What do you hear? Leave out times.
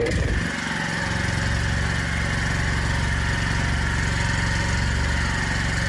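Gasoline engine of a pressure washer rig running steadily.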